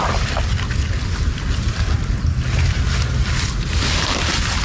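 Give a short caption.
Small river water sloshing and gurgling, with scattered clicks and rustles from handling close to the microphone.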